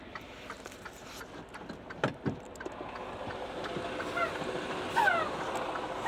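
Knocks and clicks of someone climbing into a truck cab, with the truck's engine idling underneath and growing steadier and louder from about three and a half seconds in.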